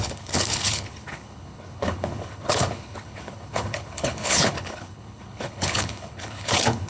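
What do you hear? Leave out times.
Plastic shrink wrap being torn and crinkled off a trading-card blaster box in a series of short crackling rips.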